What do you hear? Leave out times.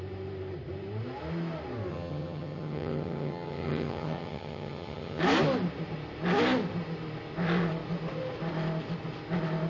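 Formula Renault 3.5 single-seater's engine, heard from onboard.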